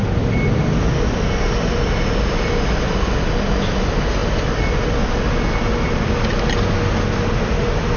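Steady rumble of road traffic with a constant hum over it.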